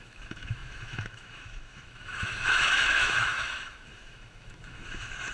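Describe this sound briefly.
Skis sliding and scraping on packed snow during a downhill run, a hiss that swells and falls with the turns, over a low rumble of wind on the helmet camera's microphone.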